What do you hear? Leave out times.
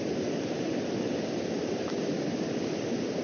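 Steady rushing of a rocky river's rapids, a constant low roar of water.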